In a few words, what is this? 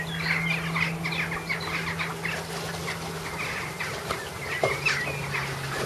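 birds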